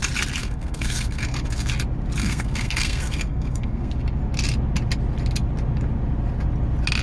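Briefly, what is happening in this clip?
Small metal beads clattering as they are poured and dropped into a clear plastic compartment organizer: scattered clicks and rattles.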